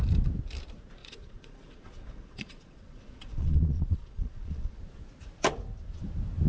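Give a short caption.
Scattered metallic clicks and taps of a spanner on the mounting bolts of a Massey Ferguson 65's starter motor as it is bolted back on.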